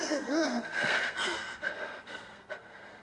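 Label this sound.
gasp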